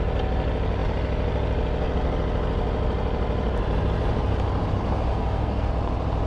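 Aprilia RSV4 RR's V4 engine running steadily at low revs, with an even, unchanging note.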